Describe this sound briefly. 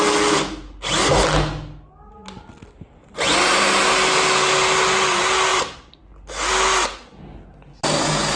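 Bosch GSB 180-LI 18 V cordless drill driving a screw into a block of wood in about six short bursts of the motor, each opening with a quick rising whine.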